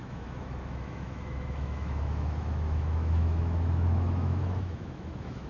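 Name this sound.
bulldozer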